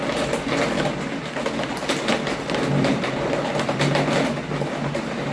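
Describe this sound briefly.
Steady rain with wind: many close drops ticking sharply on a nearby surface over a low, continuous rushing.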